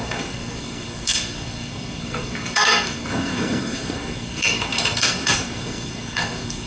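Flex-head wrench working the lower alternator bracket bolt: scattered metallic clinks and taps of the wrench against the bolt and bracket. The loudest comes about three seconds in and rings briefly, and a quick run of clicks follows around five seconds in.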